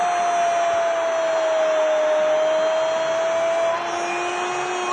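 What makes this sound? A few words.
sports commentator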